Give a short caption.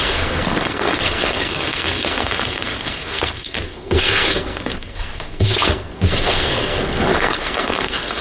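Reformed gym chalk being crushed and crumbled in bare hands: a continuous dry crunching and crackling.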